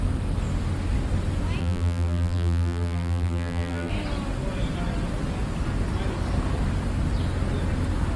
Parque de la Ciudadela, Passeig de Picasso, Barcelona, Barcelona, España - Sculpture Fountain "Homenatge a Picasso" by Antoni Tàpies
Water recording made during World Listening Day.
Barcelona, Spain, 18 July, ~13:00